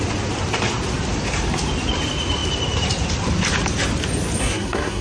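Steady rain falling, with a high thin call held for about a second midway through. A few light clicks in the second half as a hand takes hold of the sliding glass door's handle.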